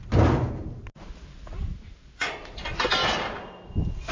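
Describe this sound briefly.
A scrap chest freezer and other metal appliances are shoved and slid around a pickup truck's bed, making a run of loud scrapes, bangs and thuds of sheet metal.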